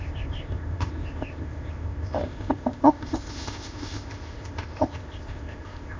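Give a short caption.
Hens clucking: short, separate clucks scattered throughout.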